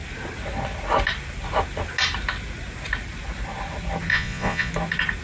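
Pencil drawing on paper: faint, irregular short scratches and ticks as the strokes go down.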